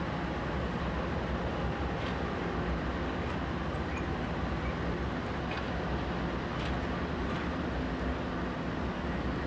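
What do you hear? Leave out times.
Freight train at a grade crossing: a steady diesel rumble with scattered short metallic clicks.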